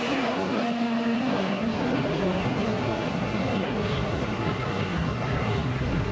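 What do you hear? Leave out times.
Steady road traffic of cars and motorcycles passing beside the railway line.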